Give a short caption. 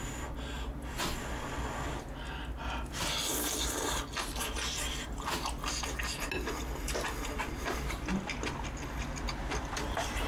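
Eating sounds: chewing a mouthful of stew, with scattered light clicks of chopsticks against a bowl.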